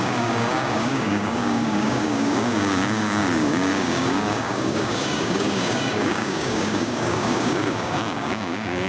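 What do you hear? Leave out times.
Sidecar motocross outfits' engines revving hard, several machines at once, their pitch rising and falling with the throttle as they race over the dirt track.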